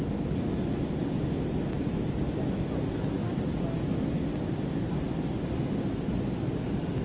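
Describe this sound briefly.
Steady low noise of a jet airliner's engines and airflow, heard inside the passenger cabin in flight.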